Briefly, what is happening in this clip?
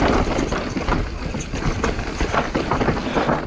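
Mountain bike on thick downhill tyres descending a rough, rocky dirt trail: continuous rattling and clattering with many sharp knocks as the bike is bumped about, over a steady rumble of tyres on the dirt.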